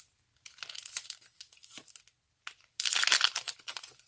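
Foil wrapper of a Pokémon Celebrations booster pack crinkling as it is torn and peeled open from the cards. A few light crinkles, then a louder burst of crinkling about three seconds in.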